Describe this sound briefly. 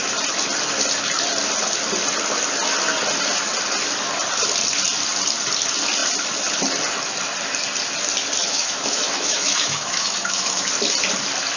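Bathtub faucet running steadily, the stream splashing over a shoe held and turned under it by hand.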